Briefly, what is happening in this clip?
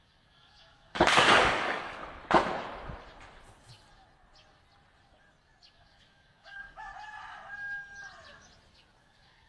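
Gunshots cracking out across the town, each trailing off as it echoes.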